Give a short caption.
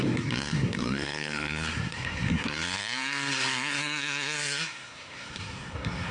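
Suzuki RM 250 single-cylinder two-stroke dirt bike engine, on its stock exhaust, revving hard through the gears. The pitch climbs and drops again and again as it shifts.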